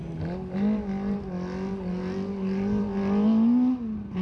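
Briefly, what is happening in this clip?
Rally car engines revving hard as the cars power through corners one after another, the pitch climbing and falling sharply with each gear change and lift off the throttle.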